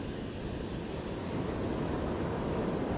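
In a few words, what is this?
ocean surf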